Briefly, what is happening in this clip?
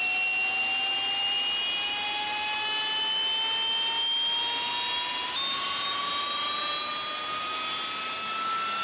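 AV-8B Harrier II's Rolls-Royce Pegasus turbofan spooling up during engine start.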